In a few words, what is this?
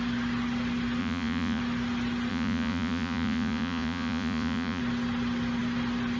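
hum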